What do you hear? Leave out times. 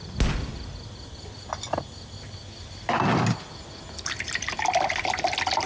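A sharp click, two faint clicks and a short thump.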